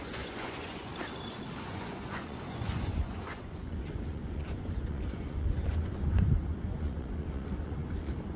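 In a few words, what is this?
footsteps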